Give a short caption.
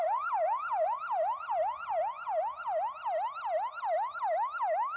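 Ambulance siren in a fast yelp.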